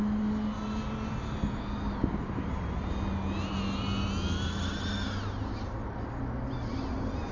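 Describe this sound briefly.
GEPRC CineLog35 FPV cinewhoop's motors whining, the pitch gliding up and down as the throttle changes, heard from the pilot's spot.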